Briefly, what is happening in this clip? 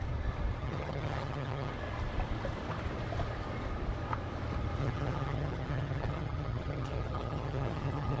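A boat engine running steadily, with wind buffeting the microphone and water washing against the hull.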